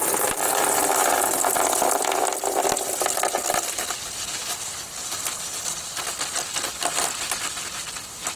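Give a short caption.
Coolant draining from a garden tractor's opened radiator drain cock and splashing and pattering below.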